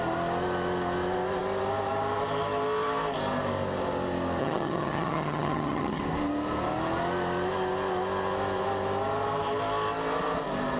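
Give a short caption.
Race car engine heard from inside the cockpit at full race pace. The pitch climbs as it accelerates down each straight.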